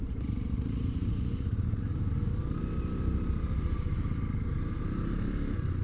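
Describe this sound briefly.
Sinnis Akuma 125cc motorcycle being ridden, its engine pitch rising and falling as it revs up and eases off, under heavy wind rumble on the bike-mounted camera.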